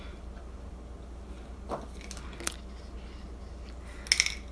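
Gloved hands handling a sheet of alcohol-ink cardstock: a few short, faint crinkles and taps about one and a half and two and a half seconds in, and a sharper crackle near the end, over a low room hum.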